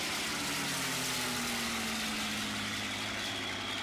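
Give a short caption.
Piston engines of WWII German fighters, a Focke-Wulf Fw 190 A-5 and a Messerschmitt Bf 109 E-3, in several shots.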